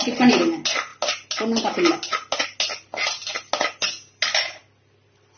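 Steel slotted spatula clinking and scraping against a clay cooking pot while stirring a tempering of seeds and dal in oil, in quick irregular strokes that stop about a second before the end.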